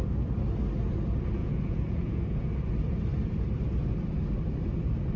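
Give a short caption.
Steady road noise inside a car's cabin while cruising on a highway: an even low drone of tyres and engine with no breaks.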